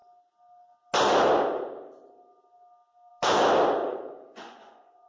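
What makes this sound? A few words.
gunshot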